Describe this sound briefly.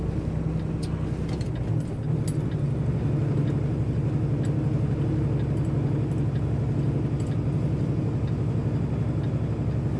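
Diesel tanker truck running steadily on the road, its engine drone mixed with road noise.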